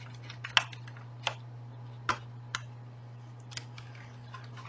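Hands handling an opened portable radio's circuit board and plastic case parts: about six sharp, separate small clicks and taps, over a steady low hum.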